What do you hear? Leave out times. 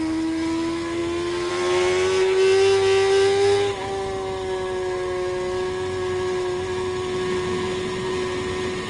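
Suzuki GSX-R inline-four sport bike engine on track.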